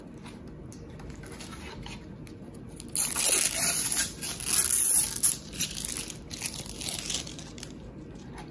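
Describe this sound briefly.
Clear plastic film being torn and pulled off a robot vacuum's charging base, crinkling as it comes away.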